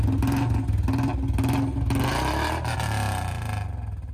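Royal Enfield Classic 350's single-cylinder engine revved loud through a C-bend pipe and long Punjab silencer, the revs rising and falling, then dropping back to a thumping idle near the end.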